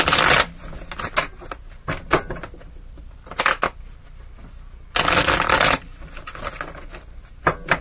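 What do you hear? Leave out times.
Tarot cards being shuffled by hand.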